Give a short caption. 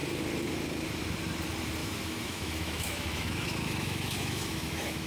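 Street traffic.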